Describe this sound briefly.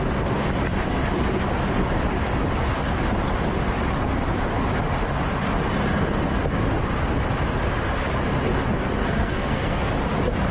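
ATV engine running steadily while riding, with wind noise on the microphone.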